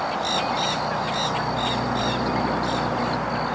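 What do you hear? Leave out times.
Marsh ambience of a wading-bird flock foraging in shallow water.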